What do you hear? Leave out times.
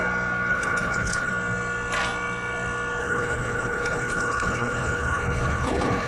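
Steady electric whir of a fan-driven tool on a microsoldering bench, with scattered small clicks and taps of hand tools.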